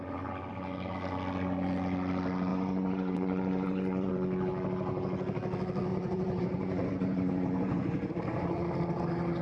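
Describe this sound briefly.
Light single-rotor police helicopter flying low overhead, its rotor pulsing fast over a steady engine tone.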